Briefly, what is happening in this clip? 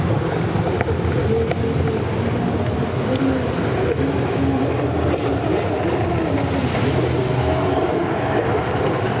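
Engines of several stand-up racing jet skis running at speed. Their whine rises and falls in pitch as the craft accelerate and turn, over the noise of rushing water.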